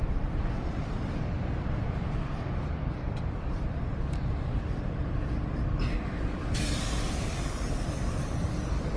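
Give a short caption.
A large vehicle's engine running steadily with a low rumble.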